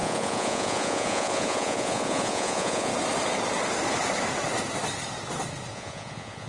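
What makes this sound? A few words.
train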